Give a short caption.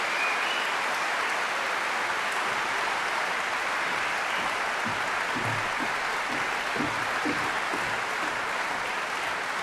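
Large audience applauding steadily.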